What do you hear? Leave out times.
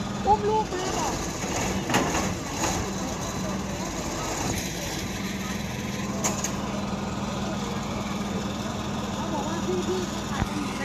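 An engine running steadily in the background with a low, even hum, under faint voices.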